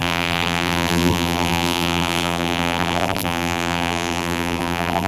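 Road traffic on a city street: cars driving past, with engine and tyre noise.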